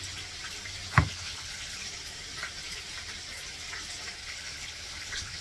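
Steady sizzle of hamburger patties frying in a skillet, with a single sharp knock about a second in and a few light clicks.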